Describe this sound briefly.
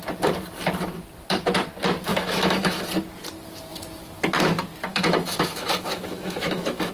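Hand ratchet wrench clicking in short quick runs as the bolts holding a window regulator are undone on a steel car door, with a few sharper metal knocks.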